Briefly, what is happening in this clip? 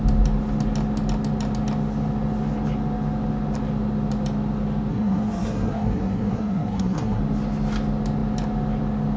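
Scattered clicks of a computer keyboard and mouse, in small irregular clusters, over a steady low electrical hum.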